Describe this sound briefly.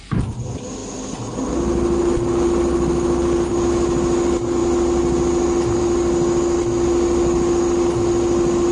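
Computerized multi-head leather pattern sewing machine running and stitching leather: a steady mechanical whir with a held hum and a high whine.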